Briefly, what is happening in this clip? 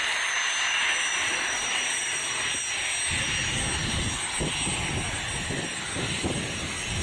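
Embraer Legacy 500 business jet taxiing past at close range, its twin turbofan engines running with a steady high-pitched whine.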